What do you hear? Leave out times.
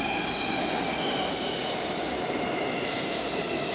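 Stockholm Metro C14 train pulling into a station and braking, its whine falling steadily in pitch as it slows, with repeated bursts of high hiss from wheels and brakes.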